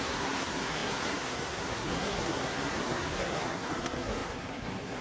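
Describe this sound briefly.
Loud, steady rush of water churning into a canal lock chamber through the gate sluices as the lock fills.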